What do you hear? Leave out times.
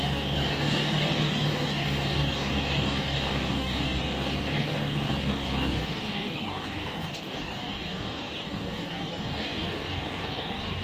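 Mercedes-Benz O405N2 city bus heard from inside the passenger cabin while under way.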